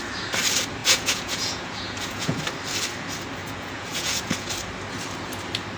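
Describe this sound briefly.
Soft, intermittent rustling and crinkling as coriander leaves are handled and pressed into a tissue-paper lining.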